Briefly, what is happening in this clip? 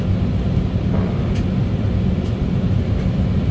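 Cabin noise of an Embraer E190 taxiing, its GE CF34-10E turbofans at low taxi thrust.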